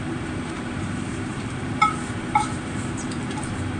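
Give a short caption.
Food sizzling in a hot pan on a gas stove over a steady hum, with a few sharp clinks of utensils on cookware.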